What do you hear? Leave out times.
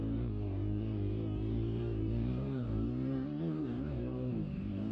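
Motocross dirt bike engine heard close up from on board, revving hard and easing off again and again as the rider works the throttle and shifts.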